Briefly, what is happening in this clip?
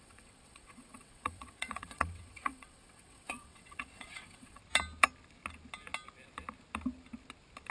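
Raindrops striking a GoPro's housing.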